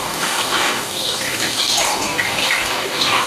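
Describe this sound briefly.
Water spraying from a handheld shower head onto hair and splashing into a shampoo basin, its rush rising and falling as the spray moves.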